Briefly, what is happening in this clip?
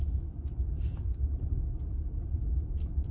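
Steady low rumble of a Jeep Gladiator driving on a snowy road, heard inside the cab, with a few faint clicks.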